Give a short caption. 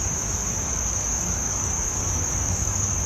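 Steady, unbroken high-pitched chorus of insects in the surrounding trees.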